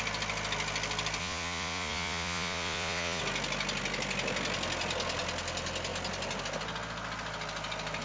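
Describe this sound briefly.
Bobcat 863 skid steer loader's air-cooled Deutz four-cylinder diesel running steadily as the machine drives and manoeuvres.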